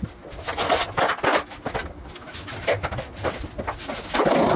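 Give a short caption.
Luxury vinyl planks being laid by hand on foam underlayment.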